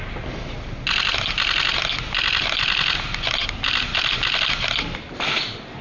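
Press cameras' shutters firing in rapid bursts, starting about half a second in and dying away near the end.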